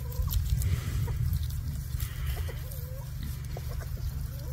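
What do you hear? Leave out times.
A free-range flock of chickens clucking, with short scattered calls over a steady low rumble.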